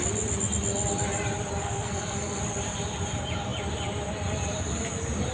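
Steady high-pitched chirring of insects, with a low steady rumble underneath.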